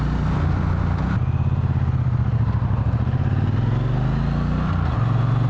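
2020 Triumph T120 Bonneville's 1200cc parallel-twin engine running under way, its pitch rising slowly through the middle and then changing abruptly near the end, with wind rushing over the microphone.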